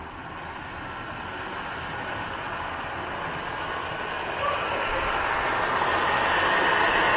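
HO scale model diesel locomotives pulling a freight train, running toward the microphone; the rolling, whirring train sound grows steadily louder as it approaches and is loudest in the last few seconds as it passes close by.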